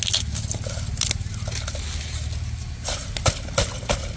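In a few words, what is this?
food preparation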